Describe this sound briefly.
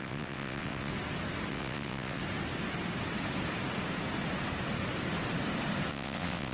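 Surf breaking on a sandy beach.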